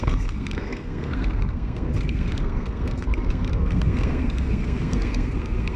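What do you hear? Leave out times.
Rocky Mountain Element C70 full-suspension mountain bike descending a dirt singletrack: knobby tyres rolling over packed dirt, with a steady stream of small knocks and rattles from the bike over bumps.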